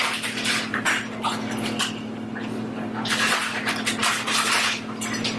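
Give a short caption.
Clinks, taps and rustles of a meal being handled at a glass table: a metal tumbler being picked up and set down, and food being picked from its paper wrapping, over a steady low hum.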